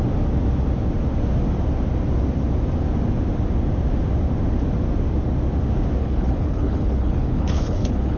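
Renault Trucks T-range lorry at cruising speed heard from inside the cab: a steady low engine drone mixed with road noise. There is a brief sharper rustle or click about seven and a half seconds in.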